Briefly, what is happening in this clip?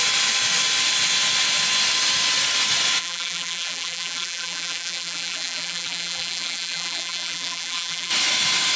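Steam hissing loudly and steadily from NZR JA class steam locomotive 1275, built by North British in 1951, as it stands ready to depart, with a few faint steady tones in the hiss.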